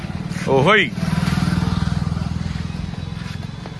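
A vehicle engine running with a low, rapid pulse that swells about a second in and fades toward the end. A short voice call comes about a second in.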